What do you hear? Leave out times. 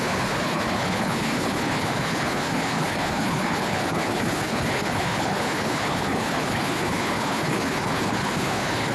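Small mountain creek rushing steadily over boulders and little cascades.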